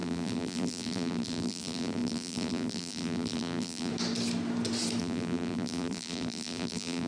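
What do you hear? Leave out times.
Y-shaped vegetable peeler scraping the skin off a raw potato in repeated short strokes, with a steady low hum underneath.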